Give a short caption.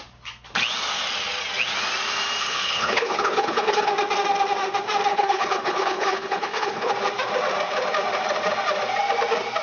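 Corded electric drill turning a sharp hole saw through a thick wooden board.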